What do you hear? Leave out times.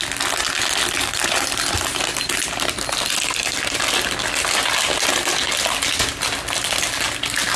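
A plastic package crinkling and rustling in a continuous stream of fine crackles as several Scottish terriers paw and chew at it, trying to tear it open.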